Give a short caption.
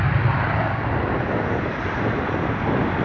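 Belgian Air Force F-16's single Pratt & Whitney F100 turbofan in full afterburner on the takeoff roll and climb-out.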